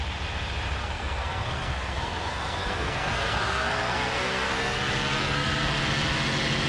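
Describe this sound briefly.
Revo ultralight trike's engine and pusher propeller running steadily at low power while taxiing, with wind hiss on the microphone.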